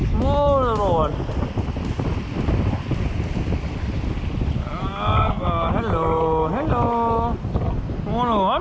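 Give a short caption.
Strong wind buffeting the microphone over breaking surf, a dense low rumble. Short calls from a voice break in at intervals.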